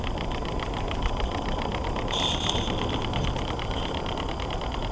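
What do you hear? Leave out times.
Live-steam SM32 geared Shay locomotive running: a fast, steady patter of exhaust beats and mechanical clatter.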